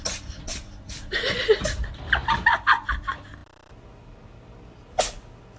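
A tabby cat sneezing in a rapid run of short, sharp sneezes, followed by a couple of seconds of short pitched vocal sounds, the loudest part. After a cut, a second cat gives one sharp sneeze about five seconds in.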